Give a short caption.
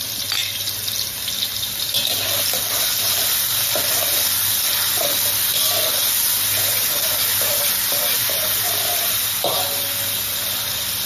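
Chopped garlic, shallots, lemongrass and tomato sizzling in hot oil in a wok. A slotted spatula stirs them, clicking and scraping against the pan.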